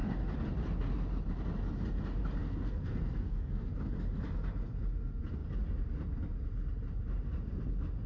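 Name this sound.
wind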